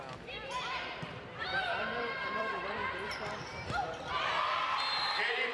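Volleyball rally: a few sharp smacks of the ball being served and played, under players and spectators shouting and cheering, the shouts getting louder and denser near the end.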